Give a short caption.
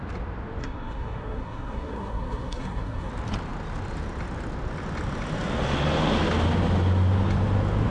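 Road traffic on a main road: cars passing one after another, each swelling and fading.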